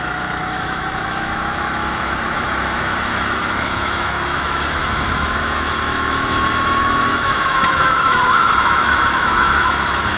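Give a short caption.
Racing kart engine heard from on board at race speed, its pitch rising and falling as it speeds up and slows for the corners.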